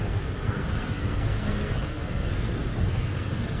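Steady rain hissing on a wet city street, with wind rumbling unevenly on the microphone.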